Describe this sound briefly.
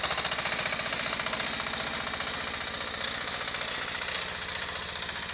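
Small tractor's engine running as it pushes snow with a front plow blade.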